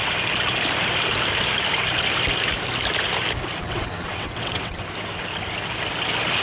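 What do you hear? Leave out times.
Steady rushing, like running water in a stream.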